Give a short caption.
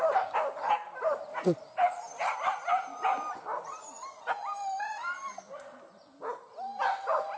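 A pack of hunting dogs barking on a wild boar chase.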